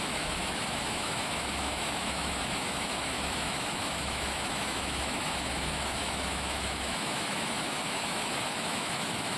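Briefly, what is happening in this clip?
Steady rushing of water pouring down a river cascade.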